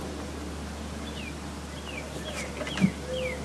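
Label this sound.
bird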